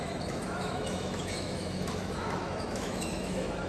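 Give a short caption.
Badminton play echoing in a large indoor hall: scattered sharp racket strikes on shuttlecocks, mixed with players' voices and a steady low hum.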